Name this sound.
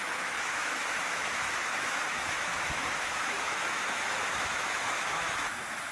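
running water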